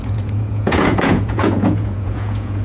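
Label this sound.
room tone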